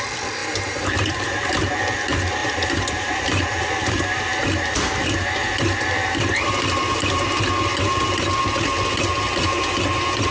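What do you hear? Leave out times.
KitchenAid Heavy Duty Plus stand mixer switching on and running with its flat beater shredding cooked chicken breasts: a steady motor whine with a rapid clatter from the beater.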